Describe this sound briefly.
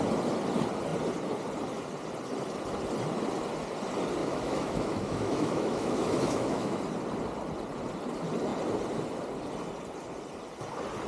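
Sea waves surging and washing over the concrete tetrapods of a breakwater, a steady rush of surf that swells and eases.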